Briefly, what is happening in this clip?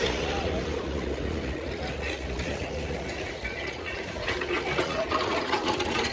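Busy street ambience: motor-scooter and car engines running nearby, with people talking in the background.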